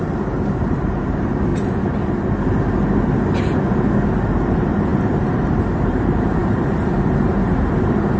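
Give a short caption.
Steady cabin noise of a jet airliner in flight: a constant low rush of engines and airflow heard from a window seat.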